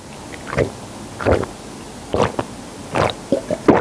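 A person gulping down a glass of cola, one loud swallow after another in a ragged series, the last one the loudest.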